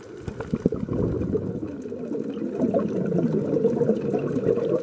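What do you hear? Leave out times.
Scuba divers' exhaled regulator bubbles heard underwater through a camera housing.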